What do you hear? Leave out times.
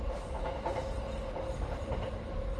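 Electric locomotive and passenger coaches rolling in close alongside the platform: heavy wheel rumble with many sharp clicks over the rail joints and a steady hum.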